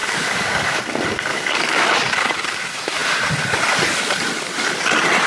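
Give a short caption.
Gear sliding over packed snow: edges scraping and hissing as the rider descends.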